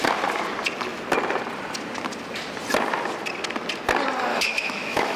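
Tennis rally heard at court level: sharp pops of a racket hitting the ball about every second to second and a half, with softer thuds of the ball bouncing in between. A player grunts on one shot a little after three and a half seconds in.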